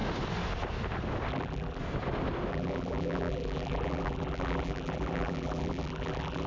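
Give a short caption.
Wind rushing over the microphone of a moving motorcycle, with the bike's engine and passing road traffic underneath.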